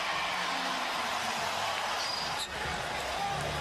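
Basketball arena crowd noise from a game broadcast, a steady wash of many voices, with a single sharp knock close to three seconds in.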